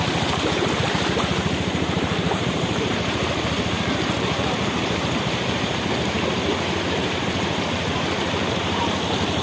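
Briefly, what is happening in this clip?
Shallow stream fed by hot-spring outflow, rushing over stones in a steady, even wash of water noise.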